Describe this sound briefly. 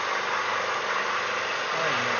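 Electric jet-washer pump for AC cleaning running steadily with a constant hum.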